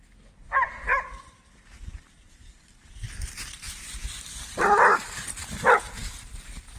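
Dog barking outdoors: a short, high double yelp about half a second in, then two louder barks about a second apart later on.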